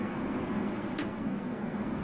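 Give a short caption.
Large farm tractor's diesel engine running steadily, heard from inside the cab, after a jump start on a dead battery.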